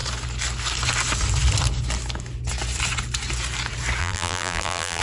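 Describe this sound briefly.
Small clear plastic bags and a sheer drawstring pouch crinkling and rustling as jewelry is packed by hand.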